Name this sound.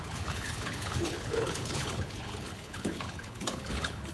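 motorbike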